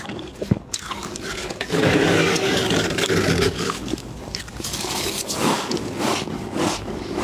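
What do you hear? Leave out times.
Freezer frost crunching as it is bitten and chewed, along with gloved hands scraping frost off the walls of a chest freezer.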